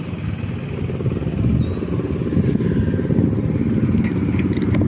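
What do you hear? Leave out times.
Motorcycle riding along a road: a steady engine drone mixed with low wind rumble on the microphone.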